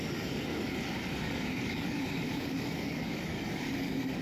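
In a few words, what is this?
steam train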